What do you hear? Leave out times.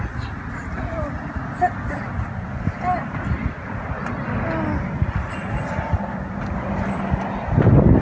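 Playground sounds: a child's voice and voices in the distance, with scattered knocks and light footsteps on a perforated metal play-structure deck.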